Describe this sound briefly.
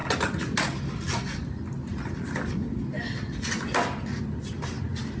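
Skateboards knocking on a concrete driveway: a few sharp wooden clacks as a board is dropped and stepped on.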